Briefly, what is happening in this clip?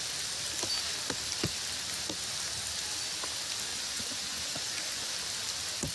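Steady rain falling.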